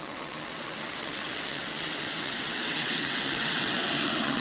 Soundscapes > Urban
Car passing by 15
tyres, driving, car